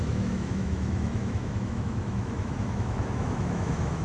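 A vehicle engine running steadily: a low hum under an even hiss.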